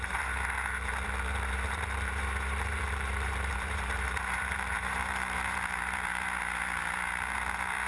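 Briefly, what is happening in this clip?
Desert Aircraft DA-150 twin-cylinder two-stroke gas engine and propeller of a large-scale RC aerobatic plane, heard from the on-board camera with steady wind rush.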